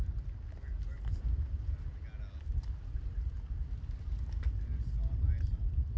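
Wind buffeting the microphone, a loud, uneven low rumble, because the mic was turned the wrong way into the wind.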